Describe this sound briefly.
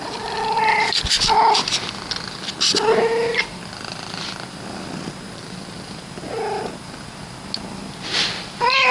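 A small black-and-white domestic cat purring, with several short calls that bend up and down in pitch.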